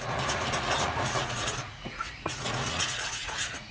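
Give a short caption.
Metal spoon stirring dry rice-flour mix in a glass bowl: repeated scraping strokes against the glass, with an occasional sharp clink.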